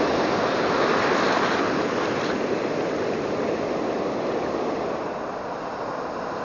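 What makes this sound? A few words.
ocean surf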